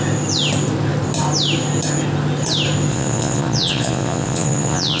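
A wire whisk tapping and scraping in a glass bowl as peeled bananas are mashed, with a few sharp clicks. Behind it, a bird calls over and over, about once a second: a short high note, then a falling whistle.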